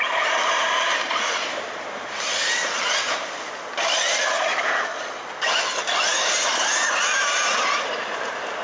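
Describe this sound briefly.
Ansmann Racing Kryptonite brushless RC truggy running on a 3S LiPo.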